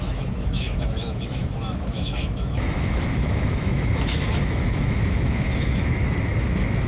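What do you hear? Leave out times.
Steady low rumble and hiss inside the passenger cabin of a Shinkansen bullet train running at about 240 km/h.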